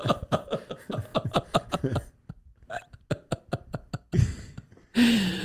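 A man laughing hard in quick, breathy, hiccup-like spasms, about five or six a second, trailing off halfway, then drawing a loud breath near the end.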